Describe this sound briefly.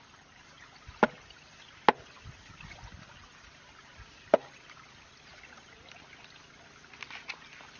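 Water splashing and trickling in a shallow muddy ditch with grass rustling.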